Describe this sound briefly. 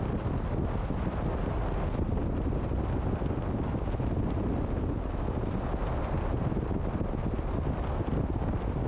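Wind buffeting the microphone on a boat at sea: a steady, heavy low rumble, with the wash of the sea beneath it.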